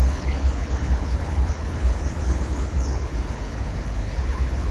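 Wind buffeting the microphone in a low, uneven rumble, with a few faint high bird chirps over it, one a quick falling whistle about three seconds in.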